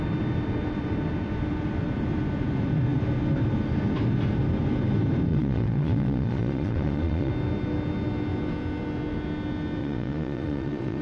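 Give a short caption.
Inside a JR West 201 series electric train.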